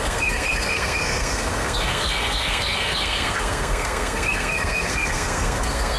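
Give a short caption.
Looped nature-sound track.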